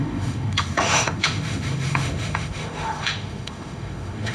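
Wooden rolling pin rolling out a ball of dough: rubbing and scraping strokes with a few sharp clicks as the pin knocks on the board.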